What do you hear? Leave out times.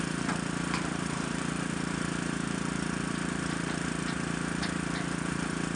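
Heavy diesel engines running steadily: an excavator swinging loads of demolition debris into a dump truck.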